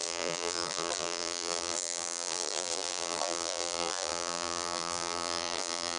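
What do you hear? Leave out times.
A small dog moving about close to the microphone.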